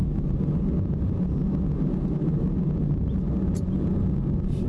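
Car driving at night, heard from inside the cabin: a steady low rumble of engine and tyres on the road, with one brief click about three-quarters of the way through.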